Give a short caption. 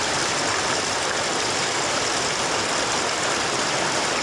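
Steady hiss of heavy hurricane rain, with runoff pouring off a roof edge.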